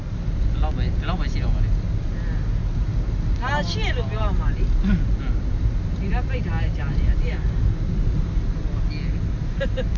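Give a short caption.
Steady low rumble of a car driving along an open road, heard from inside the cabin.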